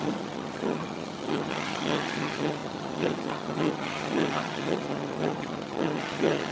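Steam locomotive working slowly: its exhaust beats come about twice a second over a steady hiss of steam.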